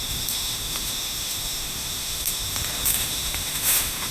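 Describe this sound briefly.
Crickets and other night insects chirring steadily in several high pitches, with a few scattered sharp clicks and pops.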